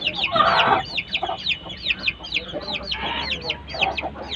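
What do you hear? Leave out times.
Caged Aseel chickens clucking and calling.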